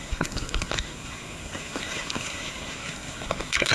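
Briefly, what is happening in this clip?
Sea water sloshing and gurgling around a GoPro held under the surface in shallow water, with several loud splashes as the camera breaks the surface and goes back under.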